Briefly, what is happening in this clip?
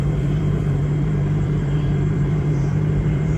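A steady low hum with no other events.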